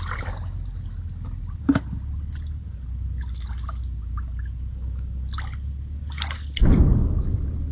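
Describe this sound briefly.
Shallow muddy water sloshing and splashing irregularly as a person wades barefoot and feels about in it by hand.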